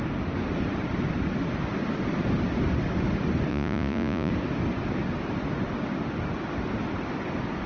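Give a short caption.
Ocean surf breaking on a beach: a steady rush of waves that swells a little at times.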